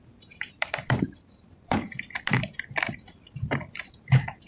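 Dry clumps of red dirt being crushed and crumbled by hand: a string of irregular sharp crackles and crunches with short pauses between them.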